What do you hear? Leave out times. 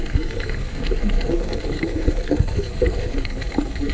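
Underwater sound through a camera housing: a steady low rush of water with a constant crackle of tiny clicks from snapping shrimp on the reef.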